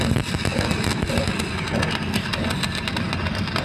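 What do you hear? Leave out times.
Stick (shielded metal arc) welding on steel: the electrode's arc crackles and sizzles steadily, with many sharp pops, as a bead is run.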